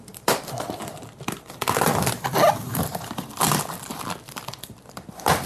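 Clear packing tape being peeled and torn off the seam of a cardboard shipping box, with cardboard rustling, in several short bursts; the sharpest comes near the end.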